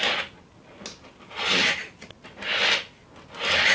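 Small magnetic balls being rubbed and slid by hand, four short rasping strokes about a second apart.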